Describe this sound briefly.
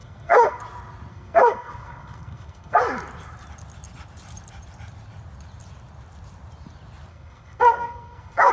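A dog barking in play.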